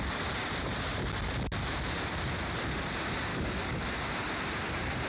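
A mountain burn in spate, swollen with snowmelt, rushing loudly and steadily over rocks as whitewater.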